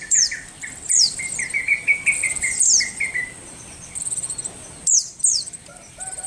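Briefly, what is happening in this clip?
Female white-eye (pleci) in breeding condition calling.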